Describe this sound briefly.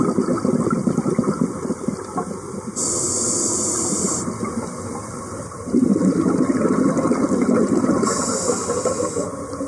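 Scuba diver breathing through a regulator underwater.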